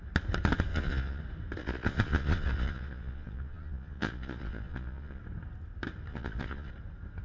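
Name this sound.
fireworks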